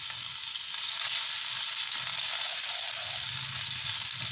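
Chopped garlic sizzling in hot mustard oil in a non-stick frying pan, stirred with a wooden spatula. A steady hiss with a few light clicks.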